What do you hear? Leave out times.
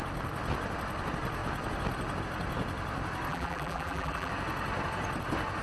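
Radical SR3 race car's engine running, heard from the open cockpit along with wind noise.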